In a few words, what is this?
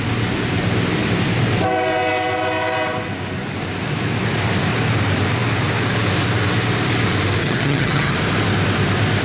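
freight train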